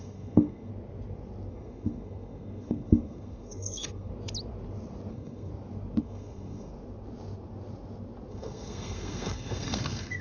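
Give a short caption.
A few sharp knocks.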